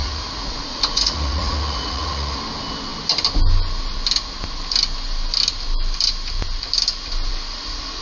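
Ratchet wrench clicking in short runs, about every half second to a second, as a hand turns a bolt at the rear bushing of a Ford Focus front lower control arm, with one louder metallic knock about three seconds in.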